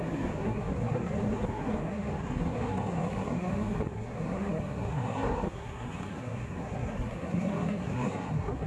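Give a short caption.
Several motorcycle engines running steadily as the bikes ride along together, heard up close from a moving motorcycle.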